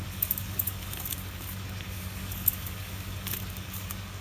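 Gloved hand scooping loose potting soil and putting it around a plant in a pot, a few short soft rustles and crunches. A steady low hum runs underneath throughout.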